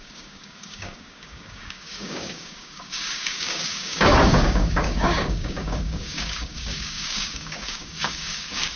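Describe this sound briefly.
Dry hay crackling and rustling as a bale is cut and pulled apart by hand.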